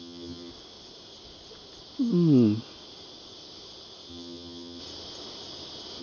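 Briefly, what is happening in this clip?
Steady, high-pitched chorus of insects in bushland.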